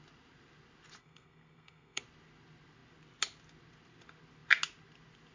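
A plastic makeup compact clicking as it is pried open: a few sharp, separate plastic clicks, the loudest a quick double click a little past the middle.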